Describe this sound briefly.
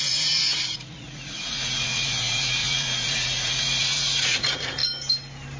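Cordless Milwaukee cut-off tool grinding through rusted axle U-bolts and nuts at the leaf-spring perch, a steady harsh, high-pitched grind.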